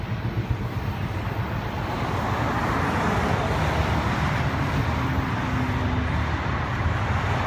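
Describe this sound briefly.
Approaching NSW 44 class Alco diesel-electric locomotives running under power, their engine drone swelling as they draw near.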